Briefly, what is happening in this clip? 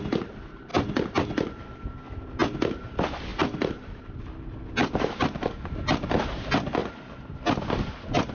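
Rifle gunfire on a shooting range: sharp shots at irregular intervals, some close and some farther off along the firing line.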